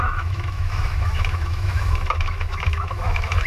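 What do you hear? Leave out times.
Wind buffeting the camera microphone with a constant low rumble, over the hiss and splash of water rushing along the hull of a Laser Vago dinghy sailing fast in rough, gusty conditions.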